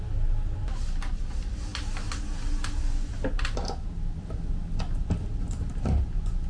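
Light plastic clicks and taps, then a firmer click-knock about six seconds in as a two-pin power plug is pushed into a wall socket, over a low room hum.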